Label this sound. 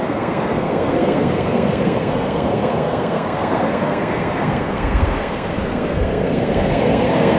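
wind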